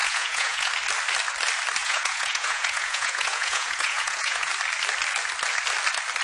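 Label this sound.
applause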